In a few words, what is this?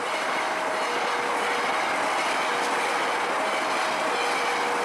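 crossing alarm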